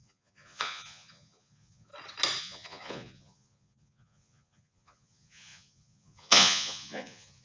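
Spokeshave taking cutting strokes along the corner of a piece of oak: three scraping strokes a couple of seconds apart, the last the loudest, near the end.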